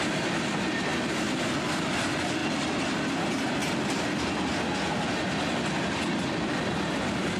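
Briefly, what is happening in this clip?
Freight cars of a long train rolling past: a loud, steady rumble of steel wheels on rail, with light clicking as the wheels cross rail joints.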